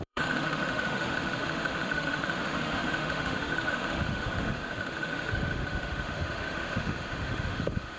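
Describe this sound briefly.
Land Rover Defender's engine idling steadily, with low rumbles and bumps from wind and handling on the microphone.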